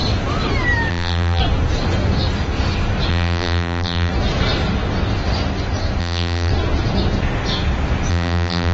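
Small birds chirping: many short, high, scattered chirps, with one longer falling call about half a second in, over a faint steady low hum.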